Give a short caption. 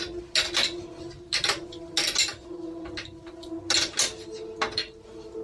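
Irregular metal clinks and clicks of pulley hardware being handled and fitted on the low pulley bracket at the foot of a steel power rack, over a faint steady hum.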